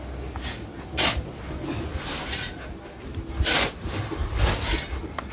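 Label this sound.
shovel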